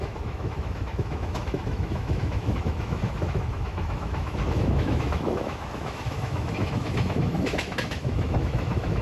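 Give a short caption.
Dehradun–Okha Uttaranchal Express passenger train running at speed, heard from inside the coach: a loud, steady rolling rumble of wheels on rails.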